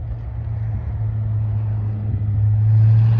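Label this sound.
vehicle engine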